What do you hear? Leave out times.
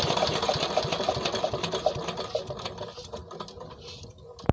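Petter-type SD 23 HP single-cylinder diesel engine running down after being shut off.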